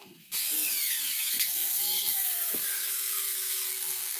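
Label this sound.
electric drill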